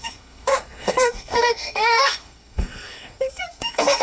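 Infant laughing while being tickled: several short bursts of high-pitched laughter and squeals, with a longer squeal about two seconds in.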